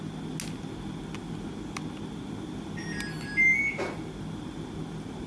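Small metallic clicks from a disc detainer pick turning the discs inside a disc detainer padlock: a sharp click about half a second in, a few faint ticks, and a short squeaky metal scrape with a click about three and a half seconds in, the loudest moment. A faint steady hum lies underneath.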